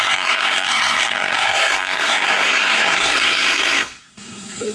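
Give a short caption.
Cordless power drill driving a screw to fasten a 2x6 board to a wooden post.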